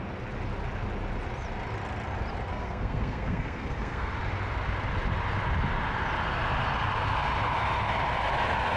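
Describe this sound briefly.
Beechcraft 1900D twin turboprop landing, its two PT6A turboprop engines and propellers running steadily.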